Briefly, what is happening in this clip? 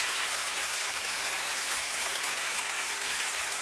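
Concert audience applauding: steady, dense clapping.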